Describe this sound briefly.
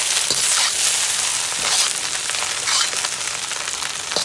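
Shrimp fried rice sizzling in a hot wok, tossed and scraped continuously with a metal spatula, the rice fried dry.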